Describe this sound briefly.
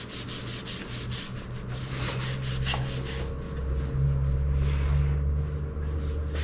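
Cloth rubbing over the glass panels of a stained-glass ceiling light fixture in quick repeated scrubbing strokes, cleaning off built-up grime.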